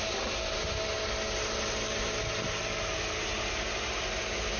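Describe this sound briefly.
Steady even rushing noise with a faint hum, and a few soft clicks.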